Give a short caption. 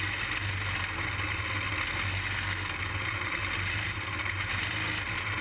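Small racing kart engine heard from on board, running steadily at low speed with other karts' engines close around it.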